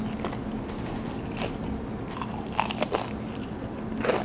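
A person biting into and chewing crispy double-fried Korean fried chicken: faint, scattered crunches, with a louder crunch near the end.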